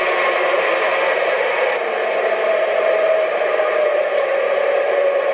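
Derailed MTH U30C O scale model diesel locomotive standing still and giving off a steady hissing whir, with a tone that slowly falls in pitch.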